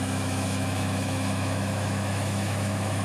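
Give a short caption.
John Deere 8800i self-propelled forage harvester chopping rye, with the tractor pulling the trailer alongside: a loud, steady engine drone whose hum wavers a little in pitch, and a faint high whine over it.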